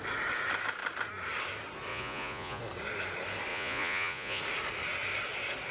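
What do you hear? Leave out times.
Plain-pouched hornbills in a treetop.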